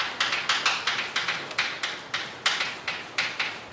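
Chalk writing on a blackboard: an uneven run of quick taps and scratchy strokes, about four a second.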